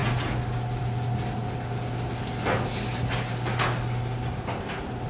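Screw-drive garage door opener running: a steady motor hum with the chatter of the threaded drive, and a few sharp clicks and knocks around the middle as the door travels.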